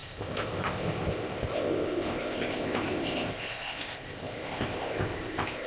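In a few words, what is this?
hammer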